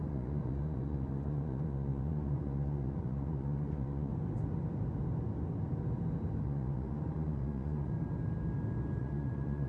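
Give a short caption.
Steady cabin noise inside a Boeing 737 MAX 8 airliner on descent: an even, low roar of airflow and the CFM LEAP-1B turbofan engines, with a few faint engine tones that drift slightly in pitch.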